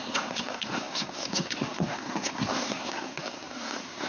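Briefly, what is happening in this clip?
A horse trotting: faint, uneven hoofbeats.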